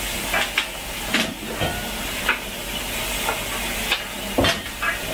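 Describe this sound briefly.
Food sizzling in a steel wok over a gas burner as it is stir-fried with a metal ladle, the ladle scraping the pan and knocking against it at irregular moments.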